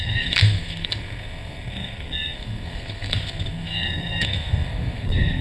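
A bird calling outside the nest in short, flat notes, often in pairs, repeated every second or two over steady low background noise. A single sharp snap about half a second in, as the eagle works at the carcass.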